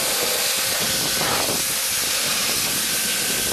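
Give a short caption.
Pressure washer jet spraying water onto a sheet-metal rangehood, a loud steady hiss with a steady hum beneath it, rinsing off degreaser.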